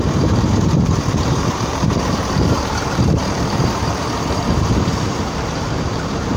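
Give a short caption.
A ScotRail diesel multiple unit rumbling along the platform, its engine and wheels making a steady drone broken by irregular low thumps.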